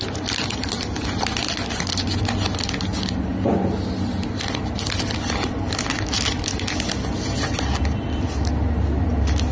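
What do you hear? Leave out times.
Nestlé KitKat wrapper being torn open and crinkled by hand.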